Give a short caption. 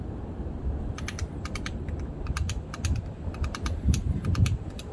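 Japanese pygmy woodpecker pecking at a thin branch: quick runs of light taps, two to four at a time.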